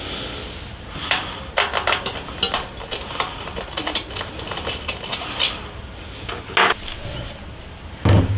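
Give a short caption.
Bicycle parts and tools being handled: irregular clicks, taps and clinks.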